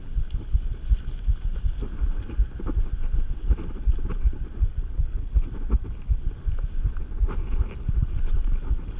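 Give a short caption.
Mountain bike rolling over a rough, rocky ledge trail: a steady low rumble of tyres on stones and loose gravel, with frequent knocks and rattles from the bike over the bumps.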